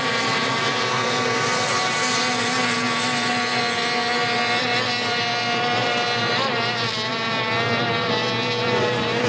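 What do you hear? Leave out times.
Several two-stroke racing outboard motors on small race boats running flat out together. Their pitches rise and fall as the boats pass and turn.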